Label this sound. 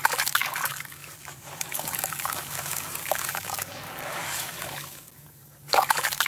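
dirt crumbling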